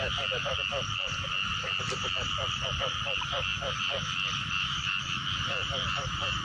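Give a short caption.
Rice-paddy frogs calling.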